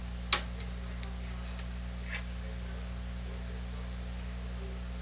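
Steady low electrical hum, with one sharp click about half a second in and a faint tick a couple of seconds later, from an oscilloscope probe being handled against a circuit board.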